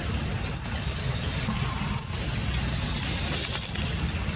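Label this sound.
bird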